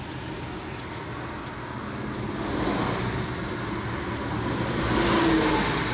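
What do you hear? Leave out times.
Road traffic noise heard from inside a vehicle.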